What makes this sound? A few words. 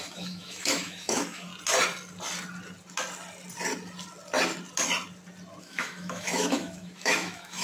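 spoon and pan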